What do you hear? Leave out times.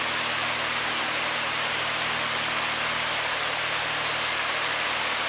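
Water cascading down a wide stepped stone fountain, a steady, even rushing with no change in level.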